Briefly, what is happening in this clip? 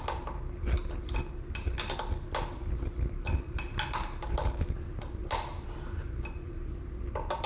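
Irregular light metallic clicks and taps as a pedal wrench is worked on a bicycle pedal's spindle, tightening the right pedal into the crank arm.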